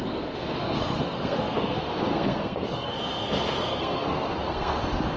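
Dense, continuous noise of Diwali fireworks and firecrackers going off around the neighbourhood, with several sharp bangs and a few high, steady whistles.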